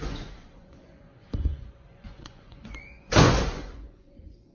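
Sliding glass patio door sliding and banging shut, the loudest bang about three and a half seconds in, with a softer thud about one and a half seconds in.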